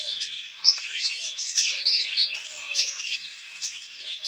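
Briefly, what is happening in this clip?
A flock of budgerigars chattering and chirping together in a continuous, dense, overlapping twitter.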